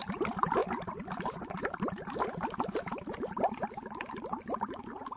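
Water bubbling steadily: a dense stream of air bubbles, each a quick blip gliding upward in pitch.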